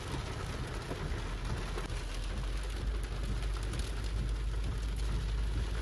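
Heavy rain pattering hard on a car's roof and windshield, heard from inside the cabin of a slow-moving car. A deep low rumble runs under it and grows stronger about two and a half seconds in.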